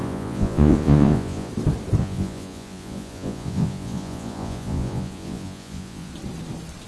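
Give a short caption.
Steady rain falling.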